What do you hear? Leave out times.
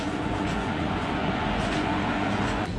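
Passenger train with LHB coaches running, heard through an open coach doorway.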